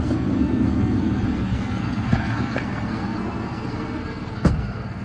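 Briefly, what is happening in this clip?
Freightliner M2's 6.7 Cummins straight-six diesel running at idle, a steady low hum.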